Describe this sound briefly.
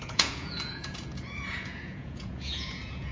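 White cockatoo's beak clicking and clacking against the wire mesh of its aviary.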